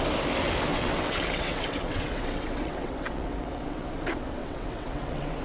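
Hiss of car traffic on a wet road, with wind on the microphone. Three sharp ticks come around the middle, the second the loudest.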